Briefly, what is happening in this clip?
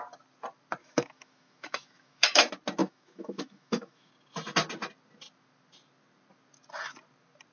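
Plastic shrink wrap crinkling and tearing, with cardboard scraping, as a sealed trading-card box is unwrapped and handled.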